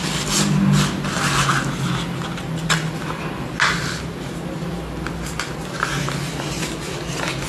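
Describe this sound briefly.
A sheet of paper being folded and creased by hand on a table.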